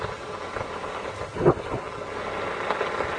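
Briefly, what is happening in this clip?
Strong wind buffeting the microphone.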